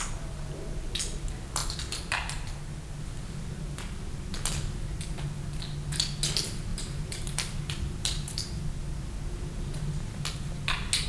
Corniglia - drops in railroad tunnel
water drops sipping from the ceiling of an abandoned railroad tunnel that curves under the village. (binaural)
La Spezia, Italy